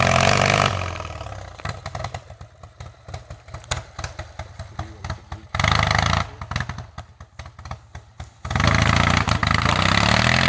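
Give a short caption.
Quad bike (ATV) engine revving in repeated bursts as it is ridden over rough dirt.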